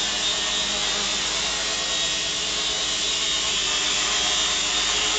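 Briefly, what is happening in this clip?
Walkera 4#3 micro RC helicopter's small electric motors and rotor blades whining and buzzing steadily while it flies.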